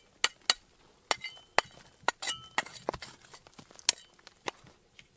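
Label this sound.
metal clinking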